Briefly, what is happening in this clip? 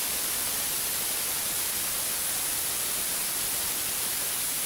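12-volt 250 psi mini air compressor running as it inflates a flat car tire, a steady buzzing whine.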